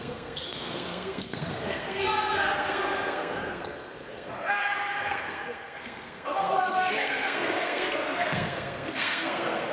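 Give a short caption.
Futsal ball kicked and bouncing on a wooden gym floor, with players shouting and calling to each other, all echoing in a large sports hall.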